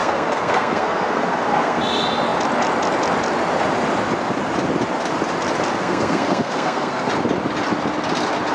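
A train hauled by the steam locomotives SO17-2359 and L-5289 crossing a steel truss bridge: a steady rumble with a fast, rhythmic clatter of wheels.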